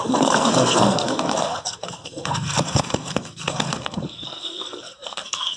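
Domestic pigeons cooing, with a few sharp clicks about halfway through.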